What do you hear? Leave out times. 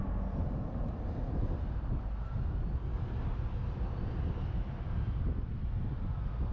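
Steady low outdoor rumble of wind buffeting the microphone and road traffic.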